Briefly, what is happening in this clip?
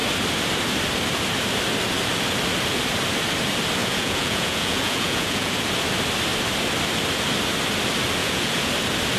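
Multi-tiered waterfall pouring over rock ledges: a steady, even rush of falling water.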